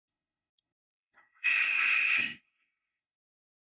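Workout interval timer buzzer sounding once, about one and a half seconds in: a steady buzzing tone for about a second that cuts off abruptly. It signals the end of the counted-down interval and the start of the next.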